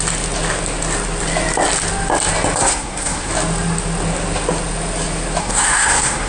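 Wooden spatula scraping thick ghee-and-gram-flour Mysore pak mixture out of a steel pan into a steel tray, faint and sticky, with a few light knocks of the spatula against the pan about one and a half to two and a half seconds in.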